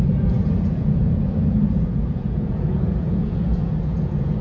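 A low, steady rumble that swells and then slowly fades.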